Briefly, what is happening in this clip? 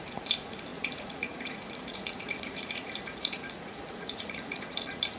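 Hot water poured from a kettle onto coffee grounds in a Hario ceramic pour-over dripper.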